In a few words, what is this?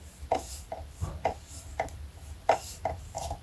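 clicking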